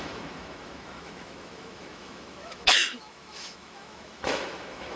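Aerial firework shells exploding: the bang of a burst fades away at the start, then a sharp bang comes about three seconds in and another about a second and a half later.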